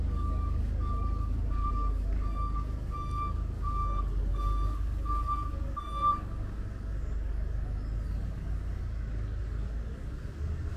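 A vehicle reversing alarm sounding a single high beep about one and a half times a second, stopping about six and a half seconds in, over a steady low engine rumble.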